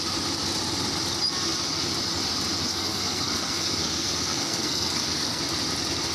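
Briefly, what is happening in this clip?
Kubota DC-35 rice combine harvester running steadily while cutting and threshing rice, its engine and threshing gear making one continuous mechanical noise.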